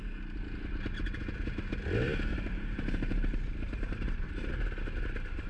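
Dirt bike engines running at low revs on a slow climb, with a short rev about one and a half seconds in.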